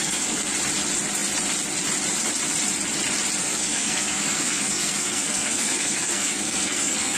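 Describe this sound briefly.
Chicken wings and potato cubes sizzling in oil in a frying pan: a steady, unbroken hiss, with a faint steady hum underneath.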